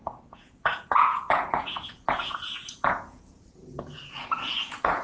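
Dry-erase marker squeaking and tapping on a whiteboard in short, quick strokes. The strokes come in two spells with a pause of about a second between them.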